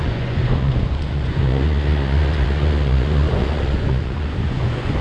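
Surf breaking against a rocky shore in a steady, loud wash of noise, with wind rumbling on the microphone.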